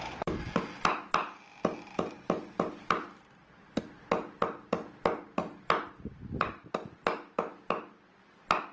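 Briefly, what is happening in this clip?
Cleaver chopping raw meat on a wooden chopping board.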